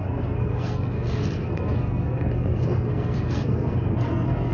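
Steady low hum and rumble of a train station, with a few faint clicks.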